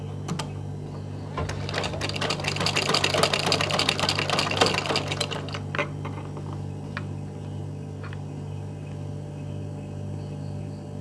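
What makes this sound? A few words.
sewing machine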